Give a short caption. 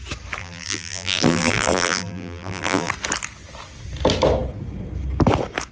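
Handling noise close to the microphone.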